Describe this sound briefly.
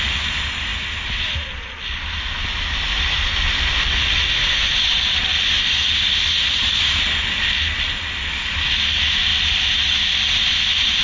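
Wind rushing over the microphone in flight under a speedflying miniwing: a steady low rumble with a hiss that rises and falls, dropping away briefly a few times.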